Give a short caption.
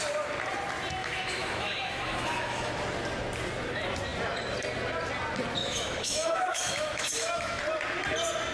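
Basketball game ambience in a gym: a basketball bouncing on the hardwood court, with voices of players and spectators echoing in the hall.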